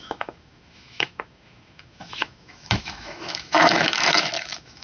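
Small clear plastic bags of LEGO minifigures crinkling as they are handled. There are a few light clicks in the first second and a half, then a louder rustle of plastic in a cardboard box about four seconds in.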